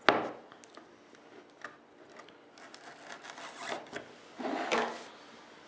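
Hands handling a glossy hard-case trading card box on a wooden table: one sharp knock a little under half a second in, a few light clicks, then soft rubbing and scraping as fingers work over the lid.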